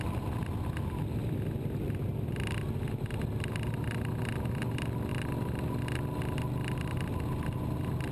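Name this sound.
motorcycle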